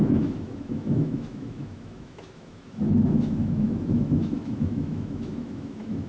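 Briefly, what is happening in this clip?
Thunder.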